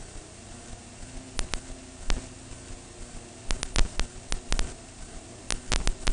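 A near-silent recording broken by about a dozen sharp, irregular clicks, some single and some in quick clusters, about one and a half, three and a half to four and a half, and five and a half seconds in.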